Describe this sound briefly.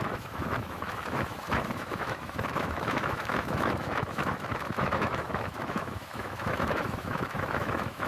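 Loud rushing wind and road noise from a vehicle driving at speed, with the airflow buffeting the phone's microphone into a rough, crackling hiss.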